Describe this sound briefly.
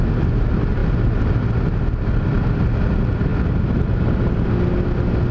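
Honda CG single-cylinder motorcycle engine running at a steady cruising speed, heard under wind rushing past a helmet-mounted camera.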